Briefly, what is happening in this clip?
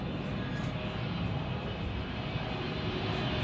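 Boeing 777-300ER on final approach with its landing gear down, its twin GE90 turbofans running: a jet rumble with a faint whine on top, growing steadily louder as the airliner comes nearer.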